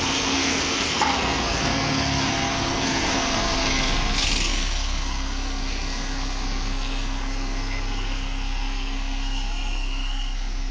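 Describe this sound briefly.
Diesel engine of a LiuGong single-drum road roller running steadily as it rolls over a dirt road base.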